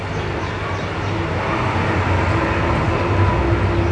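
Water sloshing in a glass aquarium as a hand swirls it to mix in medicine, growing a little louder in the second half, over a steady low hum.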